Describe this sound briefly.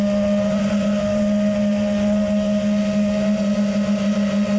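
Armattan Badger 5.5-inch FPV quadcopter's Xing 2306 2450kv brushless motors and propellers running at steady cruise throttle, heard from the onboard GoPro Session 5: a loud low hum with higher whining overtones whose pitch wavers only slightly.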